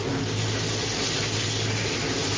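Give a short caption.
Minced meat and fried onions sizzling in hot oil in a steel kadhai while being stirred with a metal slotted spoon.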